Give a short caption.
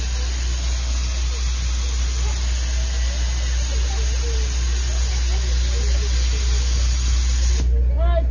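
Steady hiss of escaping steam from a small steam train locomotive.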